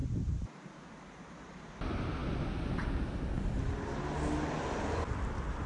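Outdoor city traffic noise, a steady rumble of passing cars. It drops suddenly under a second in and comes back just as suddenly about two seconds in.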